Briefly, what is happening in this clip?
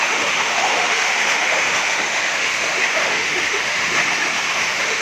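Shallow mountain creek running over rocks: a steady rush of water.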